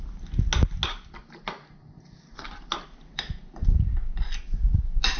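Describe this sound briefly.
A spoon stirring thick pajeon batter of chopped vegetables and egg in a glass bowl.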